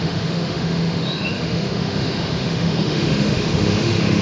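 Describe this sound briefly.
Street traffic on a wet road: motorbikes and cars passing steadily, with tyre hiss.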